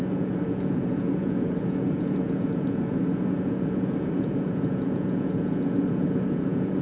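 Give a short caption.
A steady low hum over a constant rumbling background noise.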